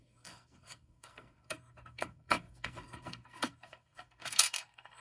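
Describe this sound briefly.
Metal and plastic parts of a half-dismantled DVD player being handled, knocked and pulled apart: irregular clicks, taps and clattering, with scattered sharp knocks.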